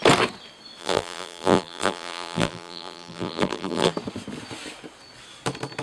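Wooden chainsaw carrying case being set down on icy snow and opened: a string of separate knocks, clicks and crunching steps from the case, its latch and lid, and boots on the frozen ground. The loudest knock comes about half a second in.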